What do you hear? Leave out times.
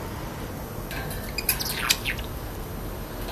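Pet parrots (budgerigars and a conure) squabbling.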